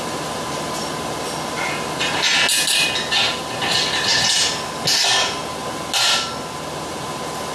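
Metal clinks and rattles of loose bolts and hardware being handled and fitted against the steel tube frame of a cargo carrier: a run of a dozen or so clinks over about four seconds in the middle, ending with one sharp clink.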